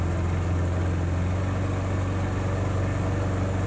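Small fishing boat's outboard motor running steadily at low speed, an even low hum.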